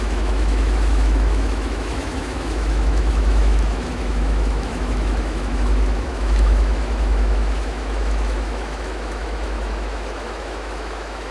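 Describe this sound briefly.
River water rushing steadily over rocks. A low rumble swells and fades under it.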